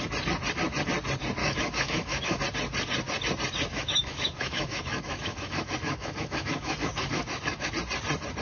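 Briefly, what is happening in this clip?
Hand saw cutting through a fallen wooden log with steady, rhythmic back-and-forth strokes.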